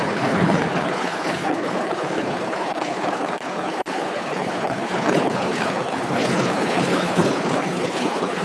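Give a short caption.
Boston Whaler 220 Outrage center console under way, its single Mercury outboard running steadily beneath the wash of whitewater and chop, with wind buffeting the microphone.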